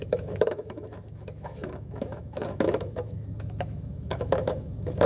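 White disposable cups being pulled off a stack and set down on a tabletop, a quick, irregular run of light clacks and taps as they are built into a pyramid.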